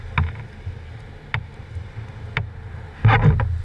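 Wind and handling rumble on a surfboard-mounted GoPro's microphone as the board is carried, with three sharp knocks about a second apart, then a louder rushing noise near the end.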